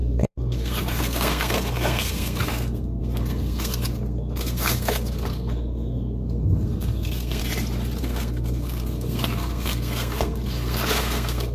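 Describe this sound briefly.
Aluminium foil crinkling and tearing as it is peeled by hand and cut with a knife from a pressure-cooked carton of condensed milk, in irregular rustles and crackles.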